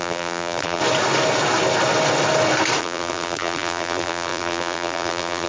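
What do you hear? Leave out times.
South Bend 11 metal lathe running steadily, its motor and belt drive whirring while a threading tool cuts internal threads in a thick steel back plate.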